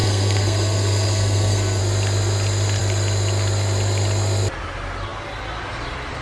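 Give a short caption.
A coffee-making appliance humming steadily with a low electric drone.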